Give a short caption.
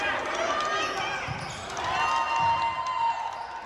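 Indoor volleyball play in a gymnasium: players calling out, sneakers squeaking on the hardwood floor and the ball being struck, all echoing in the hall.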